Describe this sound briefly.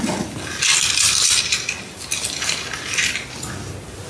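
Bible pages being turned and leafed through on a lectern: several short, crisp paper rustles.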